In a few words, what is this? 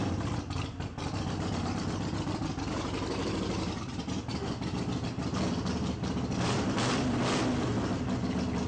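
motorcycle engine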